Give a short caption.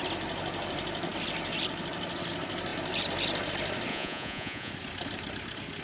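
TAFE 5900 DI tractor's diesel engine running steadily under load while it pulls a rotary tiller churning through flooded paddy mud.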